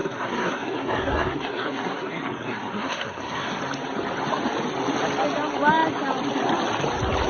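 Shallow stream running over stones, with feet splashing as they wade through the water. Voices are heard faintly under the water sound.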